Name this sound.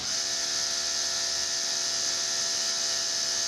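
sewing machine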